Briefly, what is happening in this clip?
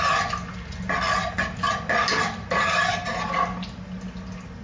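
Steel ladle stirring thick dal in a metal pressure cooker pot, scraping and clinking against the sides and bottom with a metallic ring.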